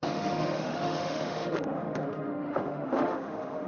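Skid-steer loader engine running steadily, with several sharp knocks and scrapes as its bucket pushes rubble along a concrete kerb.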